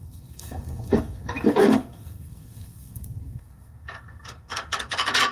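A hand scrubbing back and forth over a gritty surface, a quick run of about eight rubbing strokes near the end. Before that come a few short scrapes and a single louder knock about a second in.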